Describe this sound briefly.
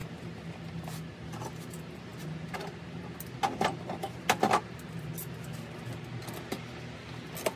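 Small metal clinks, clicks and rattles of a wrench and steel seat hardware as a bracket is unbolted from a motorcycle seat pan, with a few louder knocks scattered through.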